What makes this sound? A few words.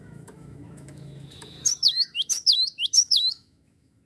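tit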